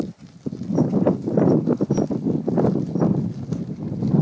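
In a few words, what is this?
horse hooves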